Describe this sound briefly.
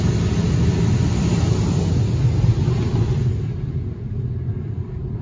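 RYKO UltraSonic 2001 overhead car wash working over the car, heard from inside the closed cabin: a loud, steady rushing hiss over a low rumble.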